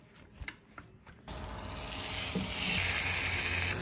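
Sous-vided tomahawk steak going into a very hot pan about one and a half seconds in, then sizzling loudly and steadily as it sears. This is the second sear, done after the water bath to build the crust. A few small clicks of handling come before it.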